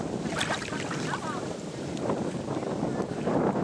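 Water sloshing and lapping around a swimming Newfoundland dog and a person wading beside it, with wind buffeting the microphone.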